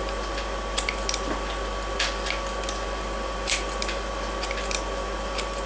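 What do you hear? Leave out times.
Kitchen scissors snipping raw kadayıf (shredded kataifi pastry) strands into short pieces: scattered, irregular snips, a few of them louder than the rest.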